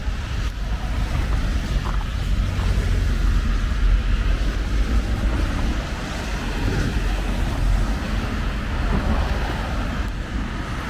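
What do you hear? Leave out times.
Steady rain with the constant low rumble and hiss of traffic on wet roads.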